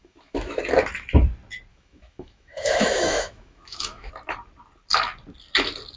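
Scattered short crackles and wet smacks of eating: boiled half-incubated chicken eggs being peeled by hand and chewed.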